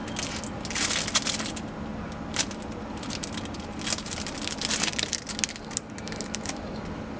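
Clear plastic wrapping around a handheld remote control crinkling as it is handled, in irregular bursts.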